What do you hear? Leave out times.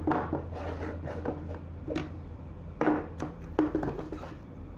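Cardboard boxes and small accessories being handled and shifted on a wooden tabletop: a run of knocks and scrapes.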